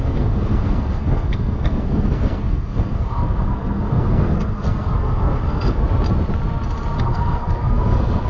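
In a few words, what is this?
wind noise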